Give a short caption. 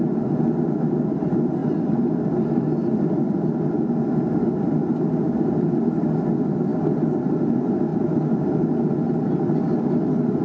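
Steady in-flight cabin noise of an Airbus A300-600R: a constant deep drone of jet engines and airflow past the fuselage, heard from a window seat, with no change in pitch or level.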